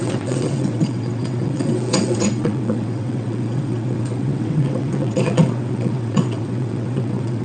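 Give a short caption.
Metal lamellar plates clinking against each other and the wooden tabletop as they are handled while paracord is threaded through their holes, with short rustles of the cord being drawn through. A few scattered clinks.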